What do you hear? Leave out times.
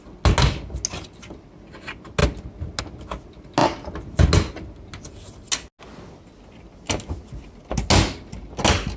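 LEGO Technic plastic pieces clicking and snapping as blue friction pins are pressed into beams and panels are pushed into place by hand: a string of separate sharp clicks and knocks.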